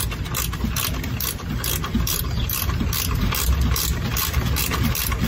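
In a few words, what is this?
ratchet wrench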